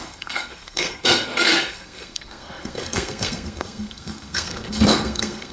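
A cat chewing raw fish: a handful of short clicks and knocks, grouped just over half a second in, with the loudest about four and a half seconds in.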